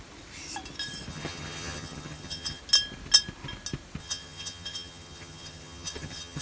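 Glass wine bottles clinking against each other: a string of light, ringing clinks, the two loudest about three seconds in.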